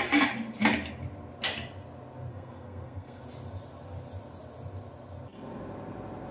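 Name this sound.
spoon and pot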